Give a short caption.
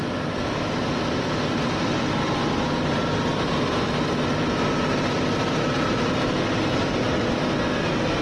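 John Deere 8RX four-track tractor running steadily under way.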